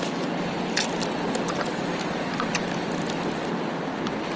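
Small water lapping steadily around the paddleboard, with a few sharp clicks, the loudest just at the start and another about a second in.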